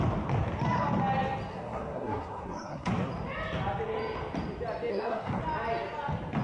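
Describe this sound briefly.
Basketball bouncing on a hardwood gym floor during play.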